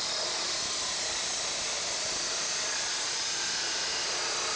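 Abrasive chop saw cutting through stainless steel exhaust tubing: a loud, steady, high-pitched grinding as the wheel bites into the pipe.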